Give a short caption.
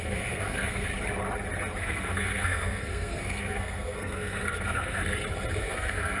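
Underwater sound in a dive tank.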